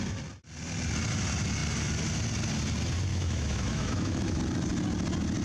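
Many motorcycle engines running as a procession of bikes rolls slowly past at close range, a dense low rumble. The sound drops out briefly just under half a second in.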